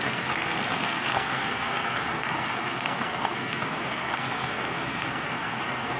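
Par-boiled potato fries deep-frying in hot oil in a karahi: a steady sizzle and bubbling with many small crackles and pops.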